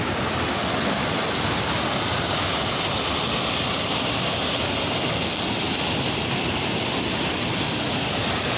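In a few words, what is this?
stream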